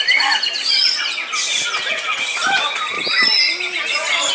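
White-rumped shama singing: a run of varied whistles, glides and trills, overlapping with a dense chorus of other caged songbirds.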